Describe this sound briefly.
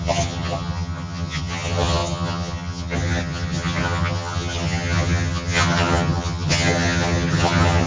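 Wind gusting across the microphone over choppy water, with water splashing around a paddled canoe.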